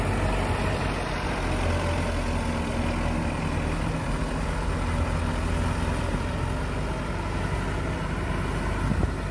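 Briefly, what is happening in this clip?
Diesel farm tractor engine running steadily while pulling a plough, its pitch wavering only a little.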